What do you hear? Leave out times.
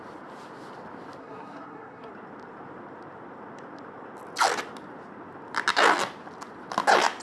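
Parcel packaging being torn and handled.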